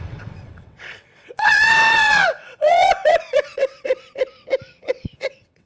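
A high-pitched, voice-like cry held for about a second, followed by a quick run of short falling yelps, about four a second, like laughter.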